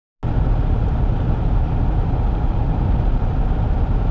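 Silence, then, under half a second in, steady road and wind noise of a pickup truck driving at highway speed, heard from inside the cab.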